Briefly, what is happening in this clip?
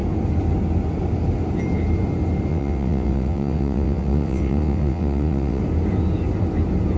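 Steady cabin noise of a jet airliner in descent: the engines and rushing airflow, heavy and low, heard from a seat beside the wing. A faint thin high whistle comes and goes a few times over it.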